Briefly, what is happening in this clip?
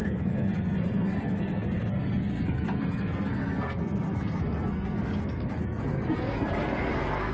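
Small propeller plane's piston engine running steadily, heard from inside the cabin as the aircraft rolls along a dirt airstrip.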